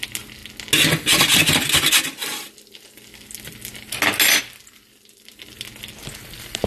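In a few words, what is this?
frying bacon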